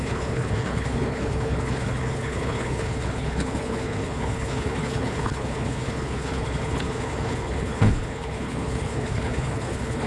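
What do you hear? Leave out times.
Beta RR 125 LC enduro motorcycle engine running loudly with a steady pitch.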